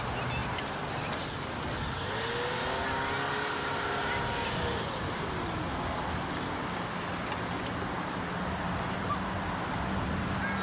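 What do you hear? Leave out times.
Small car's engine running at low speed as it is driven through a course.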